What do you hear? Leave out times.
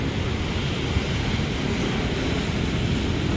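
Wind noise on the microphone over traffic.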